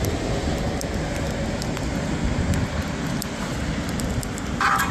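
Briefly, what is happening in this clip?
Steady rush of ocean surf and wind.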